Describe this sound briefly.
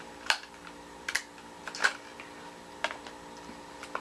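Scattered light clicks and taps, about a dozen at uneven intervals, from small items being handled, over a steady low electrical hum.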